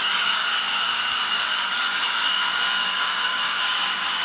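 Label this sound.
model train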